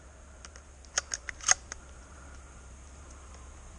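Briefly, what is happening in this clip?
Handling noise from a shotgun being moved.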